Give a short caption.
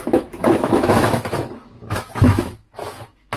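Cardboard box flaps and plastic blister packs of fishing lures rustling and knocking as they are handled and set down on a table.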